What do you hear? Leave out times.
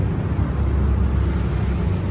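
Road traffic noise.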